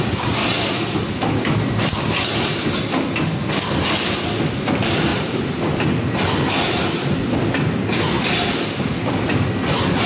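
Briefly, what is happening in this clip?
Automatic wire mesh welding machine running.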